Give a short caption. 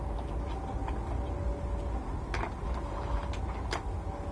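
Eating by hand, rice and grilled chicken: chewing and lip smacks heard as scattered short clicks, over a steady low hum.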